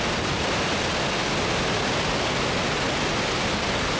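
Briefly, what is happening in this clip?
Water rushing out of a dam's spillway in huge jets: a loud, steady roar of falling and spraying water, with wind buffeting the microphone.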